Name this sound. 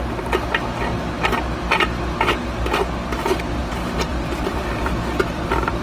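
plastic fitting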